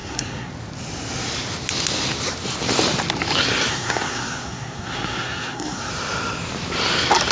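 Handling noises: rustling, two sharp clicks about one and a half seconds in and a cluster of clicks near the end, as a black plastic bucket is picked up and tipped.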